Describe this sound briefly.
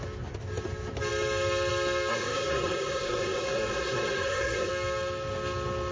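Miniature steam locomotive's whistle sounding a long, steady chord of several tones.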